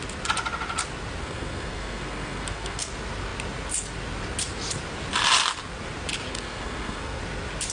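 Go stones clicking against a wooden Go board as they are set down and picked up: a handful of short, sharp clicks spread through, with a longer clatter of stones about halfway. A steady hiss lies underneath.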